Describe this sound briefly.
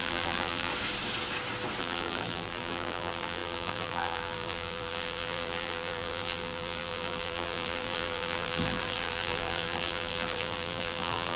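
High-velocity pet grooming dryer blowing air through its hose onto a wet dog's coat: a steady rushing hiss with a constant motor whine.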